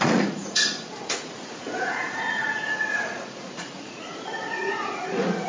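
A few sharp taps of chalk on a blackboard, then a faint rooster crowing twice in the distance.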